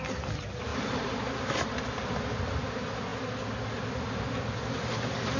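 A large swarm of honey bees buzzing in a steady, dense hum, with one light click about one and a half seconds in.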